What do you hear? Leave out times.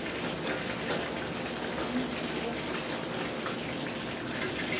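Wire whisk beating milk and egg for spätzle batter in a stainless steel pot: a steady scraping patter of the wires against the metal.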